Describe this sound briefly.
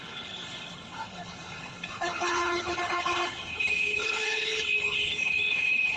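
Vehicle horns honking in street traffic: a short blast.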